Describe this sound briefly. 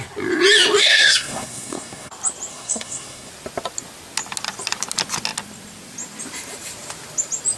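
Shot feral hogs squealing.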